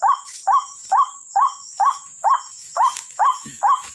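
White-breasted waterhen calls: one short rising-and-falling note repeated about twice a second at a very even pace, over a steady high insect buzz.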